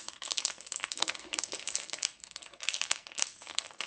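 Grossery Gang toy-pack packaging crinkling in rapid, irregular crackles as it is handled and opened.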